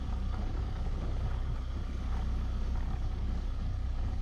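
Motorcycle being ridden along a dirt road: a steady, loud rumble of wind on the camera microphone mixed with the running engine.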